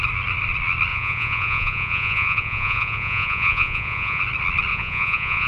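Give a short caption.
A dense breeding chorus of male Pacific tree frogs (Pacific chorus frogs), many calls overlapping into a steady, unbroken din.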